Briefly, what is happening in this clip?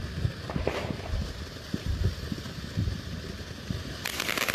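Atomic Salsa ground fountain firework spraying sparks.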